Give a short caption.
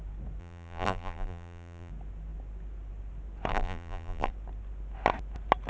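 A few short clusters of sharp clicks and taps, about four of them spread through, over a steady low hum.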